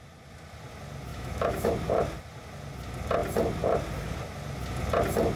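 Worn stabilizer (sway) bar bushings creaking as the car moves, in three short bursts of two or three creaks each, over a low rumble. The bushings are worn so that metal meets metal.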